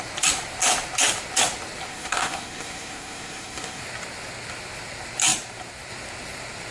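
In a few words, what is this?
hose clamp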